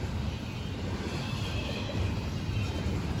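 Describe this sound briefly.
Double-stack intermodal container cars of a Florida East Coast freight train rolling past close by: a steady rumble and clatter of steel wheels on the rails, with a faint high wheel squeal now and then.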